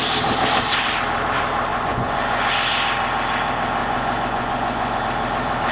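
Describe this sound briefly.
Caterpillar 938H wheel loader's diesel engine idling steadily, heard close up with the engine compartment open.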